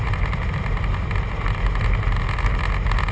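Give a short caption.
Jodel 120A light aircraft's piston engine and propeller running steadily at low power while it taxis on grass, heard from inside the cockpit.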